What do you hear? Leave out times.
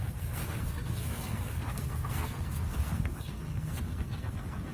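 Adult German Shepherd panting close to the microphone, over a steady low rumble.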